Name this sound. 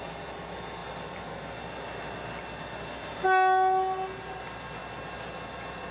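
train horn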